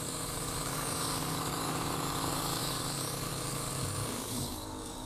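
Geyser portable shower's electric water pump running, pushing a thin jet of water out of the bare hose nozzle: a steady motor hum with the hiss of the spray, dropping a little in level near the end.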